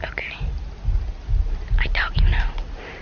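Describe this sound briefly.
A girl whispering close to the microphone.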